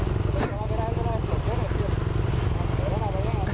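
Motorcycle engine idling steadily, with faint voices in the background.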